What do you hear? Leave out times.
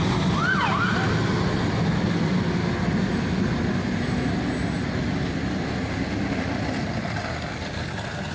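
Fire engine approaching and driving slowly past, its siren winding down with a slowly falling pitch.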